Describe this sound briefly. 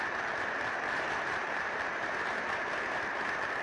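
Audience applauding.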